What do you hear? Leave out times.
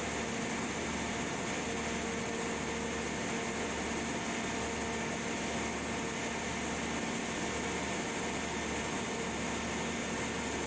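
Generator set running steadily at rated speed on a light load, a constant engine drone with a steady whine on top. The alternator is putting out 415 V at 50 Hz under its newly fitted Meccalte DER1 voltage regulator.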